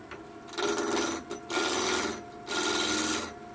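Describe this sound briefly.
Small wood lathe's motor humming steadily while a gouge cuts the spinning wooden blank.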